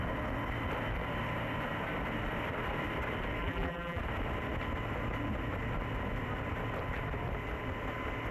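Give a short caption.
Boat engine running steadily under way.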